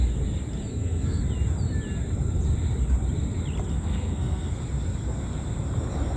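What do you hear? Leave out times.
Evening outdoor ambience: a steady high insect drone with crickets in two constant pitch bands, scattered short bird chirps, and a steady low rumble underneath.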